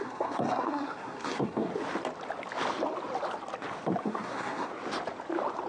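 Canoe paddling: the paddle dipping and splashing through the water, with several sharp knocks at irregular moments.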